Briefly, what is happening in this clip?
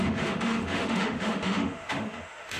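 Flat hand file rasping across the lead lugs of battery plates in a jig, in three spells of quick back-and-forth strokes. The filing roughens and trims the lug sides so they seat in the comb and the solder grips firmly.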